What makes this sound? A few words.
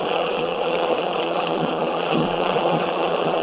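water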